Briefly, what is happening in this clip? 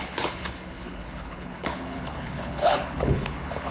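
Hands opening a cardboard box and handling the cloth tool roll of wrenches inside: irregular rustling and sliding with short clicks and knocks.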